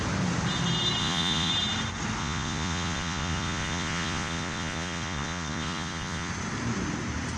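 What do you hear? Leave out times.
City street traffic: a steady wash of cars running and passing on a busy road.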